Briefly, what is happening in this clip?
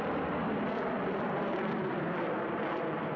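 Jet engine noise from a Sukhoi Flanker-family twin-engine fighter flying display manoeuvres: a loud, continuous rushing roar.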